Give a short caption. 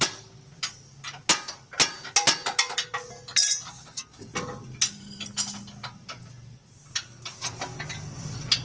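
Hammer blows on metal.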